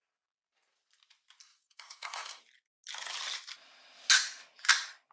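Cardboard six-pack carton of beer cans being torn open and a can pulled out. First comes crinkling and a second-long tearing rip, then two sharp loud snaps about half a second apart.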